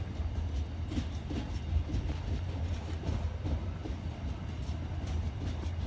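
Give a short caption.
Loaded iron ore train wagons rolling past.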